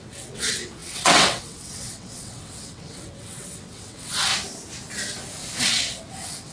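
Cloth wiping a whiteboard in several soft rubbing strokes, with one short, louder noise about a second in.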